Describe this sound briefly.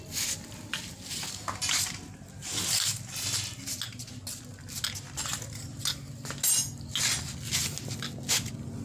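Homemade miniature truck and trailer being handled on a concrete floor: a string of irregular knocks, clacks and scrapes as the pieces are moved and set down.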